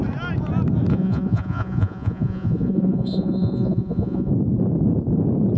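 A referee's whistle blown once in a sharp blast of about a second, roughly three seconds in, restarting play from a dead ball. Players' shouts come before it, over a constant low outdoor rumble.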